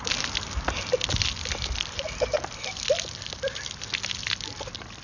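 Fizzing cola pouring from upturned plastic bottles and splashing onto a head and the pavement, with a crackling fizz and a patter of drips.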